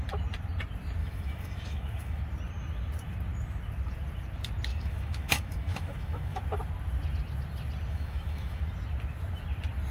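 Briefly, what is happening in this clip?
Chickens clucking a few times, faint and short, over a steady low rumble.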